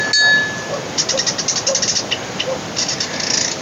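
A single short metallic ring about a third of a second in, fading quickly, followed by faint scattered rustling ticks as a dog moves through dry grass and reeds.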